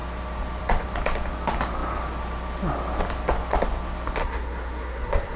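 Computer keyboard keys clicking in irregular runs of typing, a few keystrokes at a time with short pauses between.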